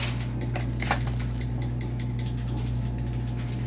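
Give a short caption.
Plastic model kit parts and their cellophane bags being handled in a cardboard box: scattered light clicks and crinkles.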